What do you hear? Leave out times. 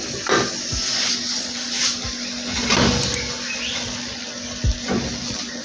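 Metal cookware and the steel grate of a gas stove clanking as they are handled.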